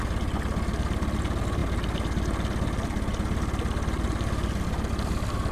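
Outboard motor on a small boat running steadily, with a fast, even low pulsing from its firing.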